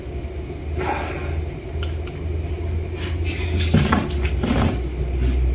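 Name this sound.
kitten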